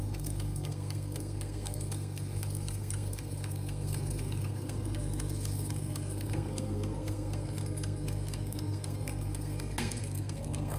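A low, steady hum with faint ticking running through it, and a brief soft sound near the end.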